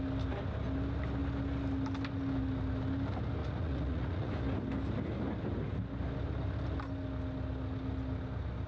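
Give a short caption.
A steady diesel engine drone with a few sharp knocks. After a short dip, the loaded Scania R500's straight-piped V8 pulls away hard, its pitch climbing again and again as it shifts up through the gears.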